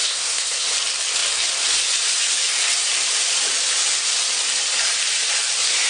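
Raw chicken breasts sizzling in hot vegetable oil in a frying pan: a steady, even hiss.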